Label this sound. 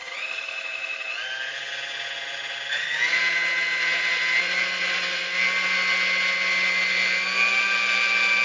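mixer motor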